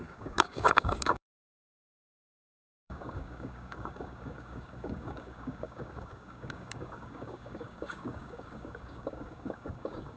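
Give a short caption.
Small waves lapping and slapping against a bass boat's hull, a steady splashy wash with many small clicks, with light wind on the microphone.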